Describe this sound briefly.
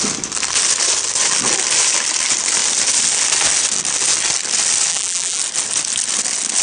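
Thin plastic parcel packaging crinkling and rustling continuously as it is handled and opened by hand.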